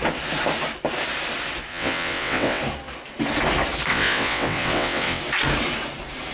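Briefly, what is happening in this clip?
Large cardboard boxes being handled: flaps pulled open and dragged, with scraping and rustling of cardboard broken by irregular knocks and sharp clicks.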